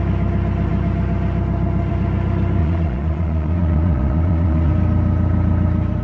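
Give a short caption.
A narrowboat's diesel engine running steadily at cruising revs, heard from on board as a low, evenly pulsing drone.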